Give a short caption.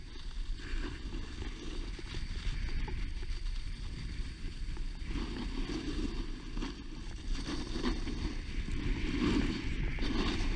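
Wind buffeting the microphone while a snowboard slides and scrapes over packed snow on a downhill run.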